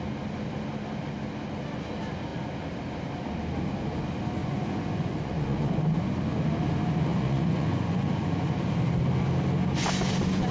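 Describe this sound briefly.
A NABI 40-SFW transit bus heard from on board: its Cummins ISL9 inline-six diesel and ZF Ecolife automatic transmission run with a steady drone.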